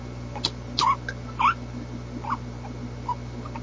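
Guinea pig giving four short, faint squeaks, spread about a second apart, with a couple of soft clicks among them.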